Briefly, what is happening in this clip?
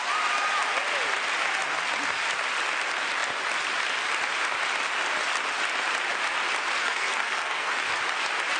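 Large audience applauding, a dense, steady clapping that holds at the same level throughout.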